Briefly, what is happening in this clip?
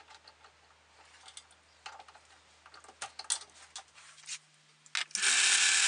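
A drill bit fitted into a drill chuck with small clicks and rattles.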